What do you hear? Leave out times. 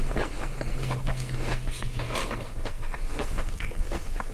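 Close-miked chewing of a dolma (stuffed grape leaf): wet mouth sounds with a steady run of small clicks and smacks.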